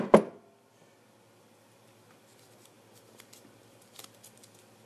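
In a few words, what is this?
container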